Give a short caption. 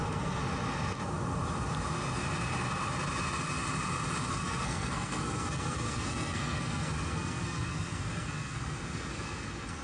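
Airbus A320's twin jet engines running at taxi power as the airliner rolls past.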